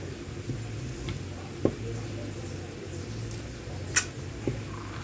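A handful of sharp metallic clicks and clinks as electric fan motor parts (rotor, stator, small fittings) are taken apart and set down on a workbench, over a steady low hum.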